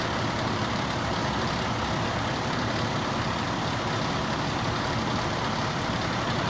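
Fire engine's diesel engine running steadily at the scene.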